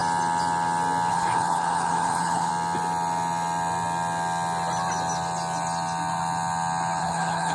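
A steady pitched hum with many overtones, holding one pitch without change.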